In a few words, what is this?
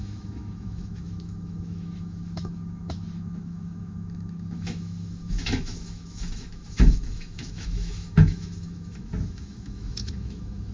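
hum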